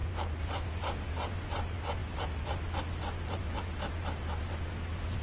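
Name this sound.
pen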